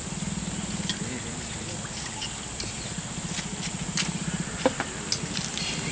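A steady high-pitched insect drone and a low steady hum, with a few light clicks and taps from dart syringes and kit being handled.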